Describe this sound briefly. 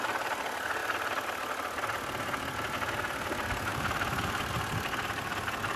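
BMW N52 straight-six engine running with a loud rattle from the cylinder head. The rattle comes from the exhaust VANOS variator, whose bolts have sheared off so the exhaust camshaft can move back and forth.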